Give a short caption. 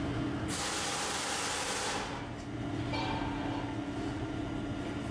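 Sheet-metal forming machine running with a steady hum while metal duct rings are worked and handled.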